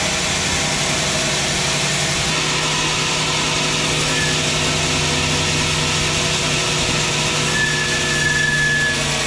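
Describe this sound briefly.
Sawmill band saw running and ripping a large teak log lengthwise: a steady, loud mix of motor and blade noise.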